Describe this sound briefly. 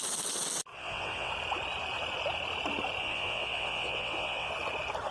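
Heavy rain falling, a loud steady hiss.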